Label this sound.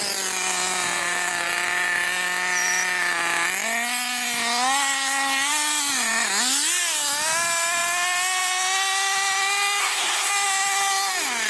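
nitro engine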